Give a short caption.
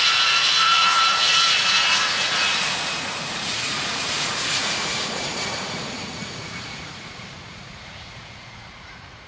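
Germanwings twin-jet airliner taking off: a high engine whine rising a little in pitch as it spools up and rolls.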